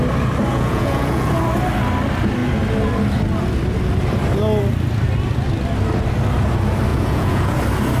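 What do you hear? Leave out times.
Steady street traffic noise with people talking.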